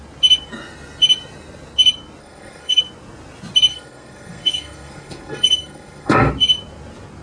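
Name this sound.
phone beep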